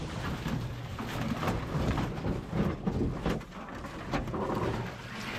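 Footsteps crunching and rustling through dry leaves, twigs and brush, irregular and uneven, with branches scraping past.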